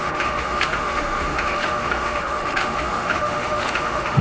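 Steady ticking of a clock, the battery-powered quartz movement of a birdhouse-style cuckoo clock, stepping its hands with regular clicks.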